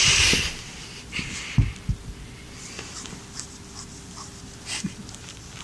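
A tennis ball rolled across carpet with a brief rustling scrape, then a couple of soft thumps about one and a half seconds in, followed by faint scratches and taps as a cat bats the ball with its clawed paws.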